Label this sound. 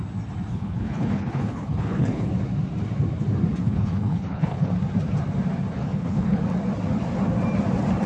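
light rail train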